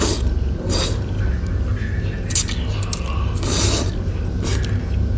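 A man slurping stir-fried beef lamian noodles off chopsticks: several short wet slurps, the longest about three and a half seconds in. A sharp click, the loudest moment, comes about two seconds in.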